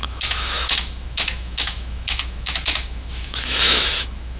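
Computer keyboard keys tapped in quick, irregular strokes as a password is typed. A soft breathy hiss comes about three and a half seconds in, followed by two last key clicks.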